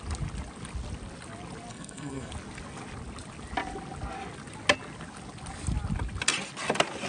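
A long-handled metal ladle stirring meat curry in a large aluminium cooking pot, with a few sharp clanks of metal against the pot, over wind rumbling on the microphone.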